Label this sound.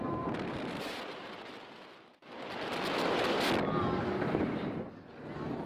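wind noise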